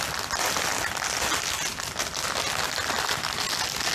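Clear plastic packaging crinkling as it is handled, a continuous run of fine crackles. The bag holds the kit's packets of diamond-painting drills.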